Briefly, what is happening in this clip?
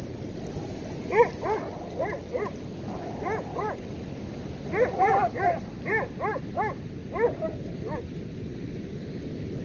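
Steady rush of breaking ocean surf.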